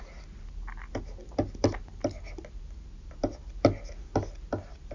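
Stylus writing on a pen tablet: soft taps and short scratching strokes, about a dozen faint clicks at uneven intervals.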